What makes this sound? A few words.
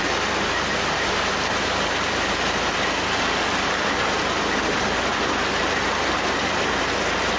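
ambient noise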